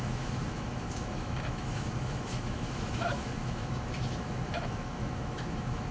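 A single sharp click as the benchtop autoclave's door is latched shut, followed by a few faint small knocks over a steady low room hum.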